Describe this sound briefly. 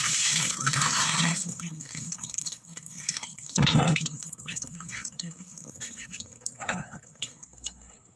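Water being scooped and poured with plastic dippers from a large tub, splashing in several separate bursts.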